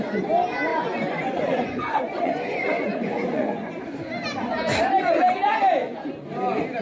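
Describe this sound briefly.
Many voices talking at once: the chatter of a large crowd, with some voices standing out now and then.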